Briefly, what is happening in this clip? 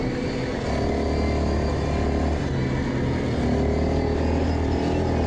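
Quad bike engine running as it is ridden, heard close up.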